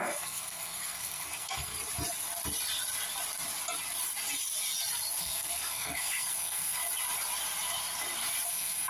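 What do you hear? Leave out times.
Vegetables and spices sizzling steadily in oil in a stainless steel pot, with a wooden spoon stirring and knocking against the pot.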